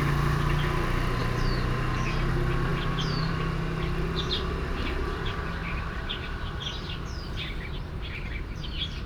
空軍廿二村, North Dist., Hsinchu City - Under the big banyan tree
Under the big banyan tree, Baseball sound, The sound of birds, Binaural recordings, Sony PCM D100+ Soundman OKM II